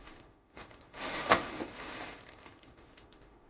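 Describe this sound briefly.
Crinkling and tearing of a 2023 Bowman Draft Jumbo pack's wrapper as it is ripped open.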